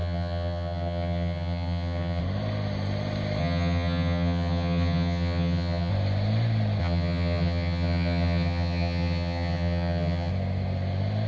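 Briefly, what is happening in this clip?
Tigercat 635D six-wheel grapple skidder's diesel engine running steadily under load while it drags a bundle of tree-length logs.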